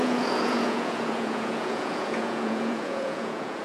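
Traffic on a major city road: a steady rush of passing cars, with one vehicle's low hum fading away over the first three seconds.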